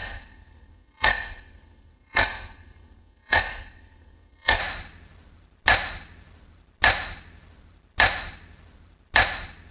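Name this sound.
click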